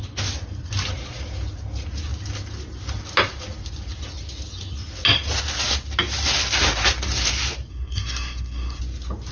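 Rolling pin rolling dough out on plastic wrap, the film rustling and swishing under each pass, with two sharp knocks about three and five seconds in.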